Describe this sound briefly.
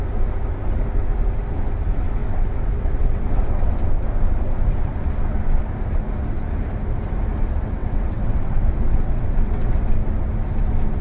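Steady low engine and road rumble heard from inside a moving bus.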